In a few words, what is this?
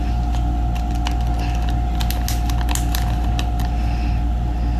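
plastic packet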